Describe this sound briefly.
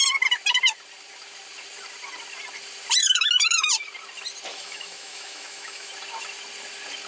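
Chopped onions sizzling steadily in a pot as they are stirred with a wooden spatula.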